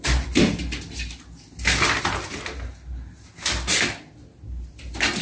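Rustling and scuffling as two baby monkeys run, scramble and climb over a plastic-sheet-covered floor, in four short bursts.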